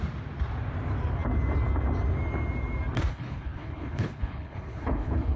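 Aerial firework shells bursting: three sharp bangs, one right at the start and two more about a second apart past the middle, with smaller pops between them over a steady low rumble.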